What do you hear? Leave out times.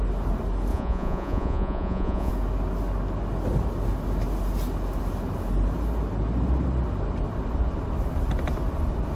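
In-cabin driving noise of a Toyota TownAce van on Dunlop Winter Maxx SV01 studless tyres rolling slowly over a dirt track: a steady low rumble of engine and tyres, with a few brief knocks now and then.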